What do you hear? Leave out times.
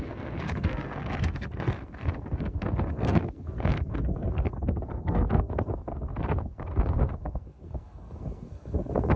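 Strong storm wind gusting and buffeting the phone's microphone in uneven loud rushes that rise and fall.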